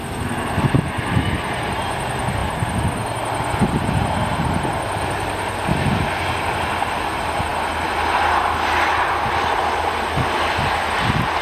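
Two KiwiRail DC-class diesel-electric locomotives hauling a passenger train past at a distance, a steady engine and rolling rumble that swells about eight seconds in, with irregular gusts of wind buffeting the microphone.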